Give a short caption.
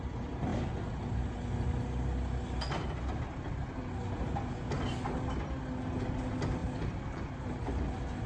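Mack LR side-loader garbage truck running at the curb while its Labrie Automizer hydraulic arm grabs, lifts and dumps a cart, with a steady hydraulic hum and several metallic clanks.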